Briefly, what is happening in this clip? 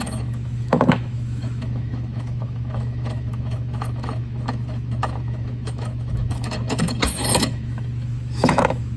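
Socket ratchet clicking in runs as the bolts of a hand swaging tool are tightened to crimp a swage sleeve onto stainless steel lifeline wire.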